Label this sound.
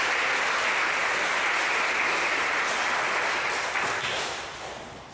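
applause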